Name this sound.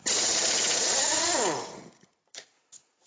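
impact wrench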